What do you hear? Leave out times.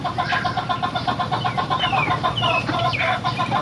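Domestic ducks feeding at a trough of grain: many quick clicks and taps of bills in the feed.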